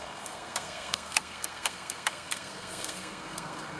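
About ten sharp, irregularly spaced clicks inside a car cabin, over a steady low hum.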